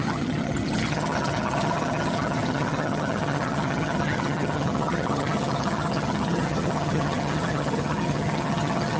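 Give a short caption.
Steady drone of a passing boat's diesel engine with water lapping.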